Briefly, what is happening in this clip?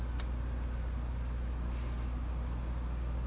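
A steady low mechanical hum.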